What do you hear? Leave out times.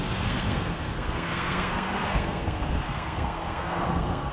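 Mercedes-Benz E350 coupe accelerating hard from a standstill, its engine note rising through the gears, with heavy wind and road noise.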